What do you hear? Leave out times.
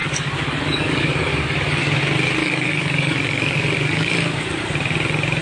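Motorcycle engine running steadily at low speed through stopped traffic, with a constant low hum and the general noise of vehicles around it.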